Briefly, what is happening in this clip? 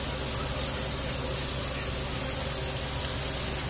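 Chicken pieces frying in shallow oil in a pan, a steady sizzle with fine crackling.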